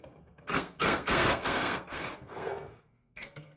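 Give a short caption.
Cordless impact driver with a socket extension hammering nuts tight, in two bursts of loud rapid rattling.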